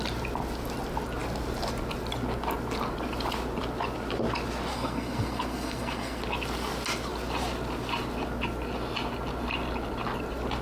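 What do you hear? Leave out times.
Close-miked chewing and biting of lobster meat: soft wet mouth sounds with scattered lip smacks and sharp clicks.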